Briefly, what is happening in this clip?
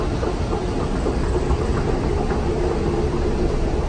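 Escalator running, a steady low mechanical rumble with a faint hum.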